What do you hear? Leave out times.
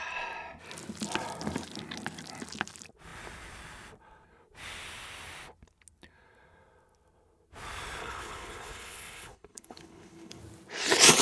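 Close-miked eating of spicy instant ramyeon with king crab.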